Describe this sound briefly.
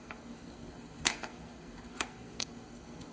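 Scattered light clicks and taps of a plastic Dorco Impact two-blade disposable razor being handled and set down on a stone countertop, about six in all.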